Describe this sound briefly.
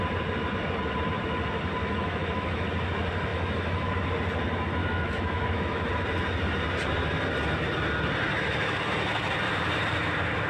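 Boat engine running steadily on board, a constant droning hum.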